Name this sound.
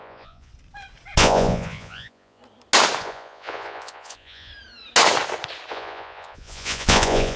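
gunshot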